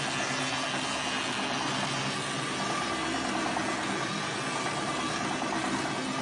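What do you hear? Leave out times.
Waste-tyre strip-cutting machine running steadily, its motor-driven rollers pulling a tyre through the blade and cutting it into a continuous rubber strip.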